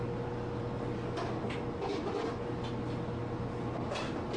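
Kitchen handling noise: a few short, light knocks and clicks, bunched near the middle and again near the end, over a steady electrical hum.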